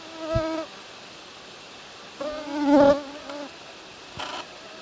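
A fly buzzing close past the microphone twice, each pass swelling and fading over about a second, the second one louder. A faint click near the end.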